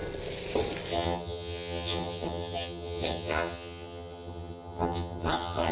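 Metal spatula scraping and clicking against a stainless-steel wok as jengkol and leeks are stir-fried over a steady sizzle. A louder thump and a couple of clanks come about five seconds in.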